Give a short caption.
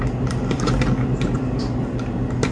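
Scattered quiet clicks and taps of hard plastic as a Robocar Poli Helly transforming toy robot is handled and its limbs are moved.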